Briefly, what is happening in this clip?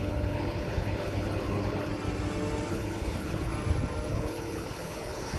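Diesel engine of a Liebherr HS 8130 crawler crane running steadily as it swings its dragline bucket.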